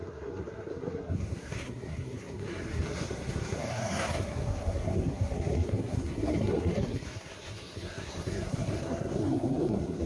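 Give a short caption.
Wind rumbling on the microphone in the open, with people's voices in the background and faint steady humming tones coming and going.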